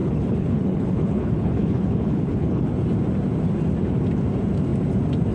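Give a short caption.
Steady low rumble of airliner cabin noise from an Airbus A330-300 in cruise flight: engine and airflow noise heard from a passenger seat inside the cabin.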